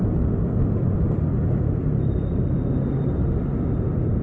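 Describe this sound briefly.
Yamaha Aerox 155 scooter's single-cylinder engine running steadily under way in city traffic, a loud low drone.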